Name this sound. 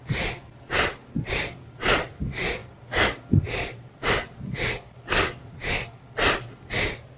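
breathing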